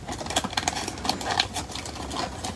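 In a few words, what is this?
trading cards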